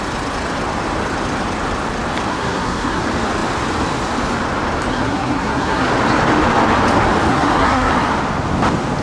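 Road traffic on a city street, a steady rush of passing cars, with one vehicle swelling louder as it goes by from about five and a half to eight and a half seconds in. A short sharp tap sounds just after.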